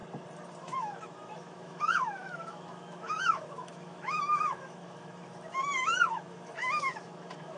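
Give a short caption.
An animal's high whining calls: many short cries that rise and fall in pitch, repeated all through.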